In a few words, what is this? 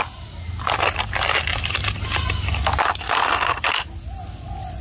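toy train track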